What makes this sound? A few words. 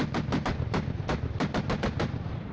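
machine gun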